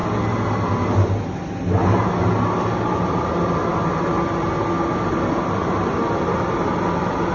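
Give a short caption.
KOLB KBN I 65 CNC portal machine running: a steady low hum with higher whining tones that change in steps several times.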